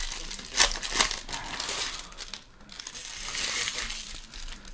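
Foil wrapper of a trading-card pack crinkling and rustling in the hands, with a couple of sharper crackles about a second in.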